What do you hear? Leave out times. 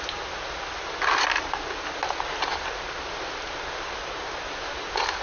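Small handling noises of walnut kernels being threaded onto string with a needle over an aluminium tray.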